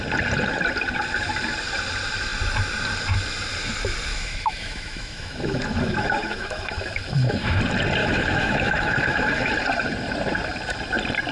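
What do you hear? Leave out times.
Scuba diver breathing underwater through a regulator.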